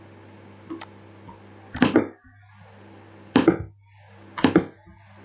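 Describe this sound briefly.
Computer mouse clicks: two faint clicks.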